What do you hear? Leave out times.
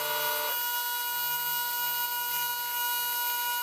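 AC TIG welding arc on aluminum, a steady electric buzz made of several fixed tones.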